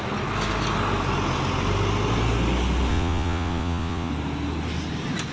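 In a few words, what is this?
truck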